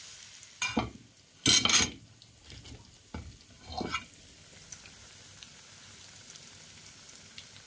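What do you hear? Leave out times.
Breaded sausage-and-cheese skewers sizzling steadily in hot oil in a frying pan, with fine crackling throughout.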